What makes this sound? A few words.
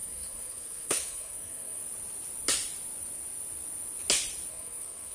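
insects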